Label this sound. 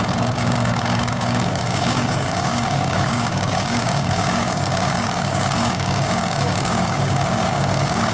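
dragster engine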